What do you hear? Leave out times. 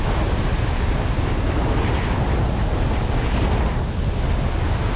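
Strong wind buffeting the microphone over the steady rush of rough surf breaking on the shore.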